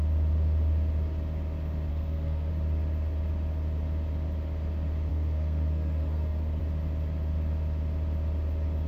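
Steady, loud drone of an Aquila A210 light aircraft's Rotax 912 four-cylinder engine and propeller at climb power after takeoff, heard inside the cockpit: a deep constant hum with a steady tone above it.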